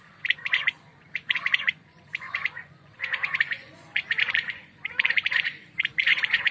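Quail calling over and over: short bursts of rapid, clipped notes about once a second, several birds overlapping.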